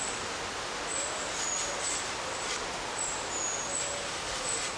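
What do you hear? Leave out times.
Woodland birdsong.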